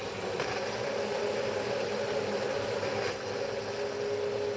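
Single-serve personal blender running, held pressed down on its base, blending a thick sea moss smoothie with a little ice. It starts abruptly and runs with a steady motor hum over a grinding wash, the hum dropping slightly in pitch about three seconds in as the mix thickens.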